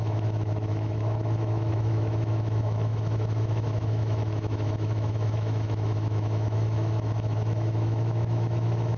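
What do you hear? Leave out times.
Sea-Doo personal watercraft engine running steadily under way, a loud constant drone.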